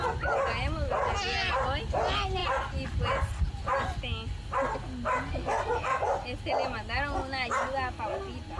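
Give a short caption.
Women talking in Spanish with short pauses, over a steady low rumble.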